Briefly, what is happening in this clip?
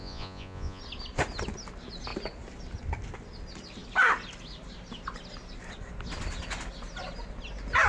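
Backyard chickens clucking.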